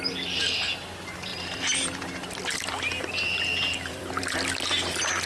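Light splashing and trickling of shallow water as hands move in it at the shoreline, just after a small fish is let go. Birds sing two short phrases in the background.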